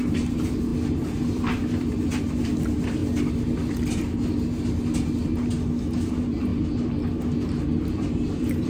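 Steady low hum, with faint scattered clicks and smacks of food being picked up with the fingers and chewed.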